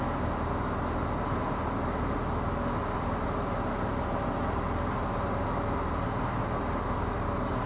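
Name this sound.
tractor engine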